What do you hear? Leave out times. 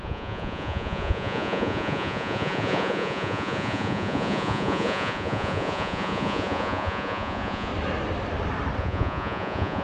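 Boeing 777's jet engines running at taxi thrust as the airliner rolls along the taxiway: a loud, steady noise that swells and eases.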